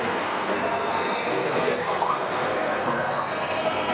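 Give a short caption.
Squash ball smacking off racket, front wall and wooden floor in scattered knocks, with short high squeaks of court shoes on the wooden floor. Throughout there is a steady background chatter of voices in a large, echoing hall.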